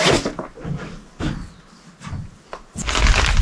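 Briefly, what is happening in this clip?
Rustling and knocking of a backpack and camping cookware being unpacked by hand.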